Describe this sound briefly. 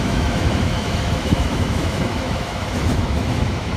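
A Shinkansen high-speed train passing through a station at speed without stopping.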